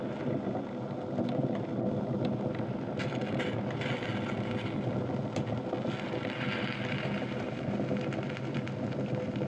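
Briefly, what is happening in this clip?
Open flames burning a pile of rubber-soled sneakers and fabric, crackling and popping over a steady low rush.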